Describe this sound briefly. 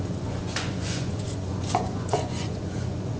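Kitchen knife slicing a rolled rabbit saddle into rounds on a wooden cutting board.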